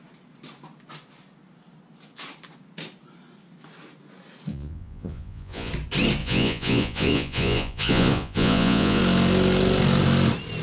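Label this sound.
cordless drill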